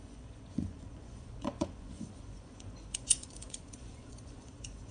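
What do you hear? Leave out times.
Small desk handling sounds: a pen and a plastic highlighter picked up and set down on a spiral notebook, giving scattered light taps and clicks.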